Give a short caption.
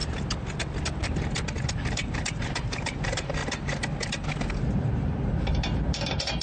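A ratchet wrench clicking in fast runs as a nut on the front suspension's lower control arm is worked loose.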